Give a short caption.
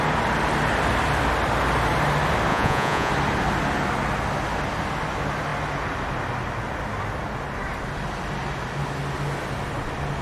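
Steady city street traffic.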